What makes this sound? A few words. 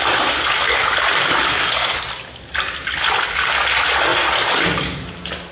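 water splashing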